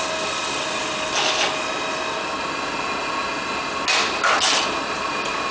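Electric potter's wheel running with a steady motor hum. A soft rush of noise comes about one and a half seconds in, and three short, louder bursts of hiss come between four and five seconds in.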